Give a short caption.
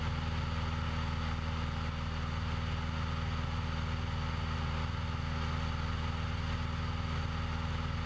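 Cessna 172's piston engine and propeller running steadily in flight, a constant low drone, heard from a camera mounted on the outside of the aircraft.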